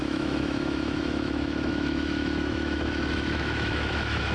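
Motorcycle engine running at a steady speed with a constant hum and a faint, steady high tone above it.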